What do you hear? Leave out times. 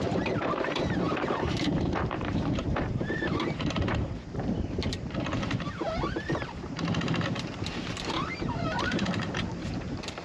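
Sailboat mainsail going up in the breeze: sailcloth flapping and rustling, with irregular knocks and clicks from the rigging, over wind noise on the microphone.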